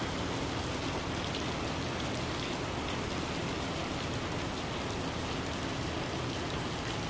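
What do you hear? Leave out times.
Heavy rain falling steadily on a wet paved courtyard, with a constant hiss of drops hitting the ground and hard surfaces.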